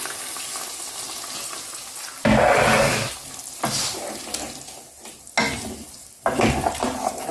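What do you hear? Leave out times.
Chicken, broccoli and cauliflower sizzling in a non-stick frying pan.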